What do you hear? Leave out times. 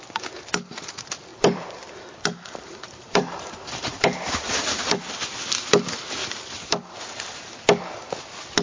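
Gränsfors Bruks Mini Hatchet chopping into a log.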